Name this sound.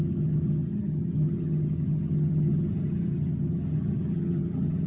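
UTV engine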